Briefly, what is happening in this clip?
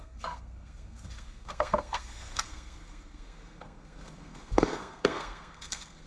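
Cordless power saw cutting through drywall in two main bursts.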